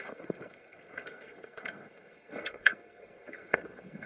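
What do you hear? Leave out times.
Clicks, knocks and rustles of a circuit board and its phone-type connector being handled, with short hisses from an aerosol spray can with a straw nozzle aimed into the connector.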